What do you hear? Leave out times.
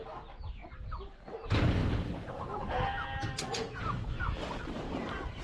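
Young chickens clucking and calling as they eat freshly put-down feed.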